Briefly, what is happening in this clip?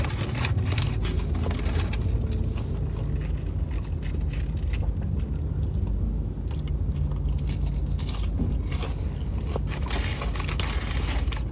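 A person chewing and crunching on fries with their mouth, in several short bursts, over a steady low hum.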